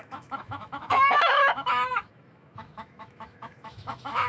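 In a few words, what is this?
chicken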